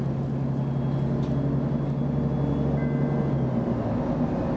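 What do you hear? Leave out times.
Mercedes-Benz Citaro G articulated bus heard from inside the passenger cabin: the OM 457 diesel engine hums steadily.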